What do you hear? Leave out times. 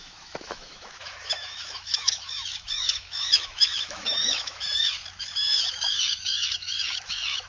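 Many birds calling over one another in a continuous chorus of short, repeated calls, typical of a nesting seabird colony on the islands.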